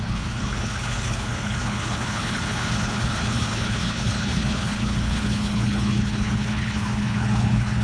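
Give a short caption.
Heavy vehicle engine running steadily.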